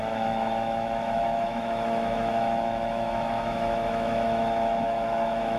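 Weight-shift ultralight trike's engine and pusher propeller running steadily at power in flight, an even engine hum with no change in pitch.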